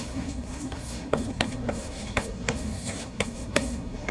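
Chalk writing on a blackboard: faint, irregular sharp taps and clicks of the chalk against the board.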